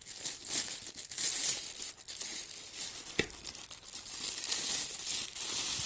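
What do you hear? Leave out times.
Clear plastic bag crinkling and crackling as a brass hourglass is handled and pulled out of it, among rustling crumpled newspaper packing.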